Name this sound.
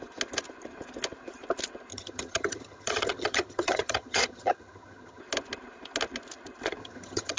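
cables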